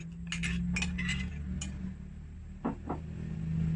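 A spoon clinking and tapping against a cup and mixing bowl while scraping out the last of the evaporated milk: several quick clinks in the first two seconds, then two duller knocks near three seconds in. A low steady hum runs underneath.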